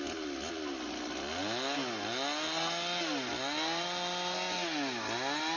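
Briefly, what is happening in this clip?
Stihl chainsaw running at steady high revs.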